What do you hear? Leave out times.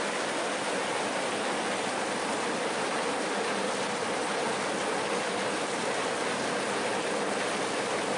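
Heavy rain falling: a steady, even rushing hiss with no breaks.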